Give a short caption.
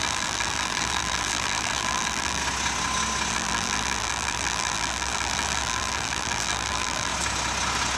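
Heavy diesel engines of a Mack dump truck and construction machinery running near idle.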